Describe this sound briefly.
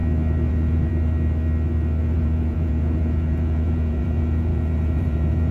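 Steady cabin noise of a Boeing 737 in flight, heard inside the cabin: the jet engines and airflow make a deep, even rumble with a few constant higher tones over it.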